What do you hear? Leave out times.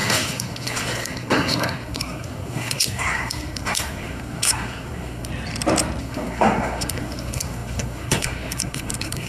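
Irregular small metallic clicks and clinks of a homemade steel trigger assembly being worked by hand, its lever and parts snapping and rattling as they move.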